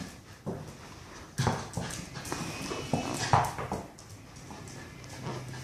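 Lakeland terrier's claws clicking and scrabbling on a hardwood floor as it moves about with a stocking in its mouth. There are scattered knocks and swishes from the stocking, a few of them louder.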